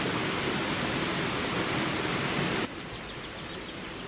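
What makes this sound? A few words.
insects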